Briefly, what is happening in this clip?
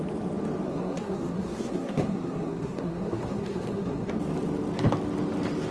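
Soaked soya chunks being squeezed out by hand: faint wet squishing and water dripping back into the bowl, with a few small clicks.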